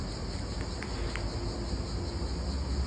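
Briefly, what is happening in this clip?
Crickets chirping in a steady, continuous high-pitched trill, with a few brief sharp clicks in between.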